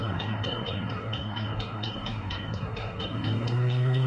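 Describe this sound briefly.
Train and level-crossing sounds.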